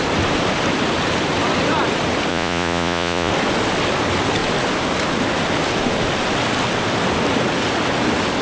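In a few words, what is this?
river rapids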